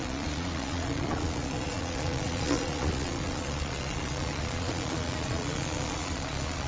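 Multi-spindle head of a CNC mortiser and tenoner running and machining wooden parts: a steady whine from the spindle motors over even cutting noise. The noise turns brighter about one and a half seconds in, with one light knock a second later.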